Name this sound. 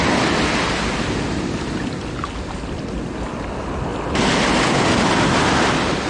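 sea waves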